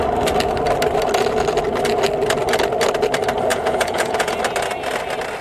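Human-powered aircraft's own mechanical noise heard from the onboard camera as it moves along the runway: a steady two-note hum with rapid rattling clicks, fading near the end.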